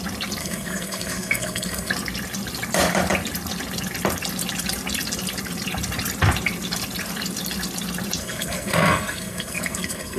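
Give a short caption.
A serving spoon scraping and knocking against the metal pot and the plate as stew is dished out, with a few sharp clinks.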